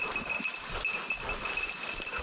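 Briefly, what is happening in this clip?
Footsteps and rustling through forest undergrowth, with scattered sharp snaps, over a steady high-pitched tone.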